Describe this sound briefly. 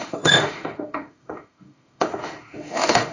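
Clunks and rattles of a microwave oven's metal casing and door being handled.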